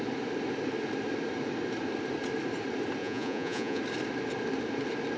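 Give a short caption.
Steady drone of a car's engine and ventilation fan, heard from inside the cabin. Small clicks and rustles from handling a plastic-and-cardboard toy package run through it.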